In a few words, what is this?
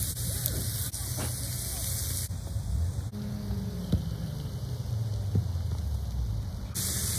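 grilling meat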